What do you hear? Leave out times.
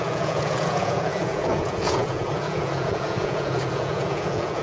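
Wind on the microphone and water sloshing at the side of a boat, over a steady low hum.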